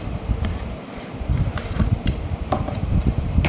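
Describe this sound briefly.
Clear plastic blister packaging being handled and pulled open to free a toy: scattered crinkles and clicks of the plastic over low handling thumps.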